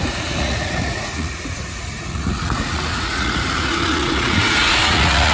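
4WD engine running under load on a steep dirt track, growing louder toward the end with a deep low rumble.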